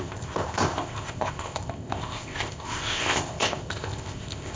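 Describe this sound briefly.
Packaging handled by hand during an unboxing: plastic wrap and plastic pouches crinkling and rustling, cardboard box parts and items knocking on a table. The sound comes in irregular bursts.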